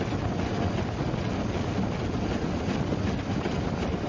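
Steam locomotive (class 7a "Ulka", built 1892) running along the line, a steady, loud running noise of the engine and wheels on the rails with light irregular clatter.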